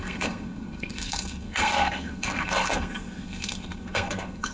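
Metal spoon stirring thick milk in a saucepan, scraping and clinking against the pan at irregular moments, the loudest scrape a little under two seconds in. The milk is being stirred so that grated date-palm jaggery melts into it.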